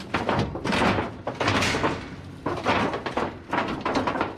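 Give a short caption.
Scrap steel roofing sheets being handled and thrown.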